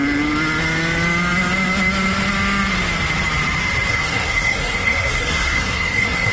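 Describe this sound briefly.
Rotax Max Junior kart's 125cc two-stroke engine at racing speed, its revs climbing on the straights and dropping for the corners, several times over. A steady high tone runs underneath.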